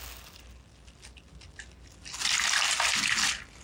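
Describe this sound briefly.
A single light knock as the sanded wooden saw handle is set down on a plastic tray.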